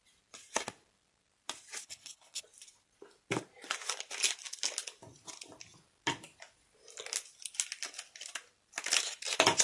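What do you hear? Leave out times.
A trading-card booster pack's wrapper being torn open and crinkled, with cards handled and flipped.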